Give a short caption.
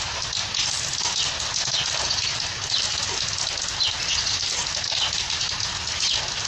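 Cloth rustling with light, irregular scratches and ticks as hands smooth and handle folded cotton fabric and a ruler laid on it.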